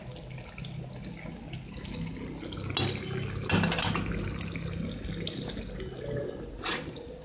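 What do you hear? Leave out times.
Vegetable stew with broth simmering in a wok, faint bubbling and popping.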